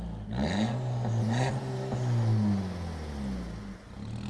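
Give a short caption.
Audi A5 2.0 TFSI turbocharged four-cylinder revved through a tuned exhaust with a vacuum valve and the stock resonator removed.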